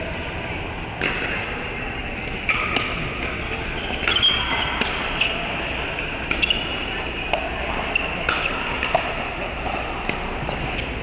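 Pickleball paddles hitting a plastic pickleball back and forth in a rally: sharp pops at irregular intervals, a dozen or so over the stretch, over the steady background din of a busy hall.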